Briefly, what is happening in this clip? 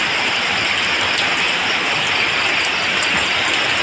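Rain falling in a steady hiss.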